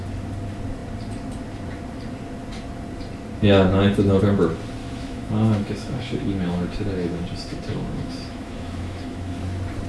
neoscenes: Rod, Magnús, and I